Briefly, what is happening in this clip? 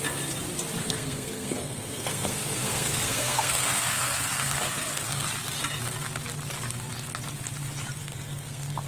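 Leafy greens stir-frying in a wok.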